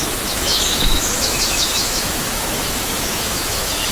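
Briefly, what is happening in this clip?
Steady outdoor background noise.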